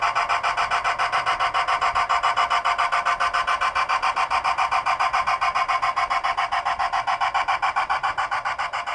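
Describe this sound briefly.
Simulated steam-engine chuffing from a G scale model steam locomotive.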